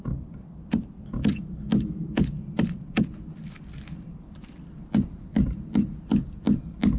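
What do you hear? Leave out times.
Small hatchet chopping into the wood of a fallen tree trunk.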